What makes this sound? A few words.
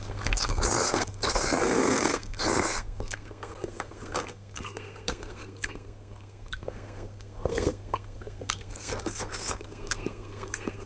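noodle slurping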